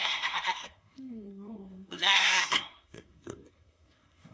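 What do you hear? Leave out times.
African Pygmy goat doe bleating: two loud bleats with a quieter, wavering bleat between them. She is in early labour, restless with the discomfort of the coming kidding.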